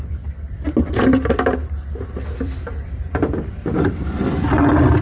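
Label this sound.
cordless ratchet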